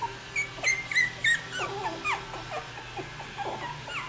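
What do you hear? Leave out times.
Young Australian Terrier puppies, about three and a half weeks old, whimpering and squeaking: many short, high-pitched squeaks and whines overlap, most falling in pitch.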